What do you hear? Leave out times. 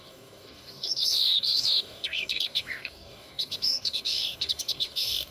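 Bimaculated lark singing: a long run of short, high, chirping phrases with brief pauses between them.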